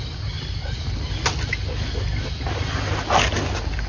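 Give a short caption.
Outdoor ambience: a steady low rumble under a steady high hiss, broken by a few sharp clicks and crackles.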